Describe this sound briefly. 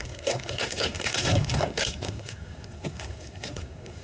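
Pink fluffy slime kneaded and pressed by hand, giving off irregular sharp clicks and pops as trapped air is squeezed out.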